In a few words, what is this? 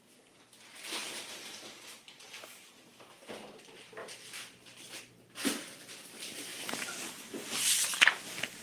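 book pages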